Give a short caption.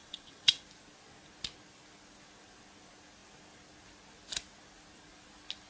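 Irregular sharp clicks and crackles of hands handling a chocolate surprise egg, its foil wrapper and its plastic toy capsule.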